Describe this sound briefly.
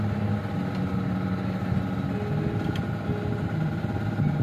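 Small engine running steadily on an outrigger fishing boat, a constant drone whose pitch shifts slightly a few times.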